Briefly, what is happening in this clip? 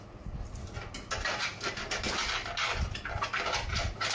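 Hands working inside a steel PC case, fitting cables to the motherboard.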